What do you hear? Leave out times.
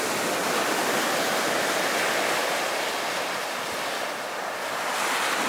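Storm surf breaking and washing over a pebble shore and flat rocks.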